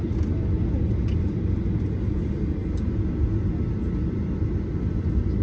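Cabin noise of a Boeing 737-800 rolling along the runway after touchdown: a steady low rumble from the wheels and engines, heard from a seat over the wing.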